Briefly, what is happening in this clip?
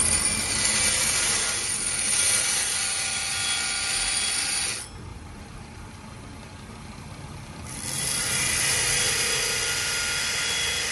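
Steel plier part pressed against a belt-driven grinding wheel, grinding in two long bursts with the wheel running quieter between them.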